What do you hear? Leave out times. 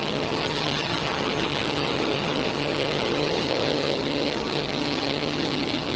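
Glass grinding and polishing machine running.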